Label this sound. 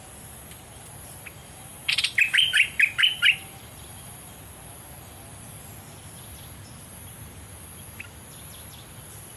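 bulbul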